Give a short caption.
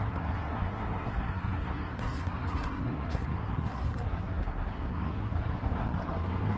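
Steady low rumble of road traffic.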